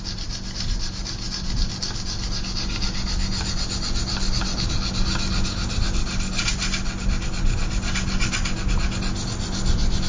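A 600-grit diamond hone of a KME guided knife sharpener rasping along a clamped knife's edge in rapid up-and-down strokes, a continuous scratching. This is the 600-grit pass of the sharpening.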